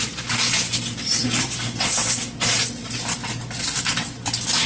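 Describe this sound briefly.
Aluminium foil rustling and crinkling in quick, irregular bursts as it is handled and pressed into place as a liner for an air fryer basket.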